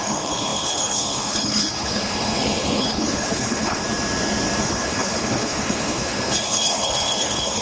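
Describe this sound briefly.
Table saw with a quarter-inch dado blade starting up with a rising whine.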